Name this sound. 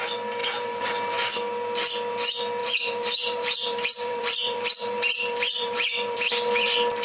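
file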